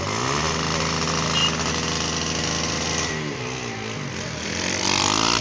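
Motorcycle engine revved up within the first second and held at high revs, then dropping and wavering about three and a half seconds in before revving up again near the end.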